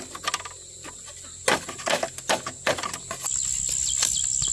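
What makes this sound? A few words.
wood chopping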